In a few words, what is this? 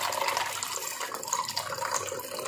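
pouring water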